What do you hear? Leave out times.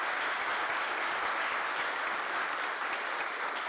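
Audience applauding.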